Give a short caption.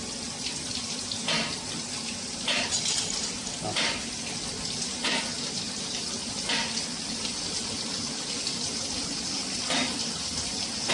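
Soft-boiled egg peeling machine running under a stream of water.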